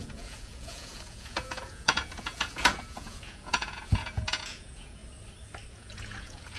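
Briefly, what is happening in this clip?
Dishes and bowls being handled on a table: a scatter of sharp clinks and knocks.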